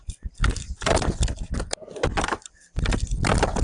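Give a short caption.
Skateboard on a wooden quarter pipe in repeated blunt kickflip attempts: wheels rolling over the ramp, the board knocking against the coping and clacking down hard. It comes in a string of short takes that each start and cut off abruptly.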